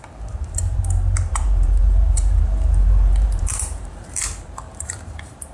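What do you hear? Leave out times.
A hard plastic gashapon capsule being handled and pried open by hand.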